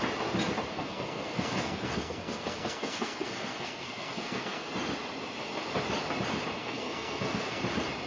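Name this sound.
freight train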